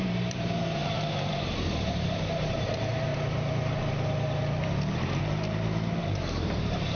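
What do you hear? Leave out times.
New Flyer D40HF transit bus's diesel engine and drivetrain, heard from on board while under way.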